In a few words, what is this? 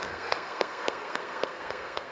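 applause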